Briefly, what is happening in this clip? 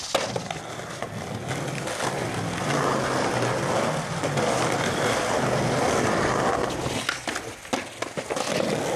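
Skateboard wheels rolling over concrete, with repeated sharp clacks of the board popping and landing.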